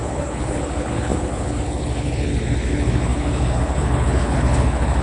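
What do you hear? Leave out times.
Outdoor packaged air-conditioning unit running.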